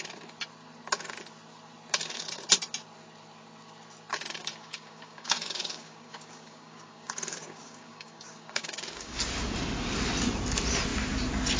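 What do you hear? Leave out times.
Light, sparse clicks and taps of small phone parts being handled on a workbench: cables and plastic on a Xiaomi Redmi Note 7 midframe.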